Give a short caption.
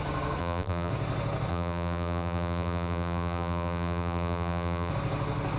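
Yamaha Virago 250's air-cooled V-twin engine idling steadily.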